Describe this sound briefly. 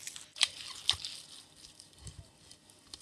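Hands kneading and squeezing spiced raw chicken mince in a glass bowl.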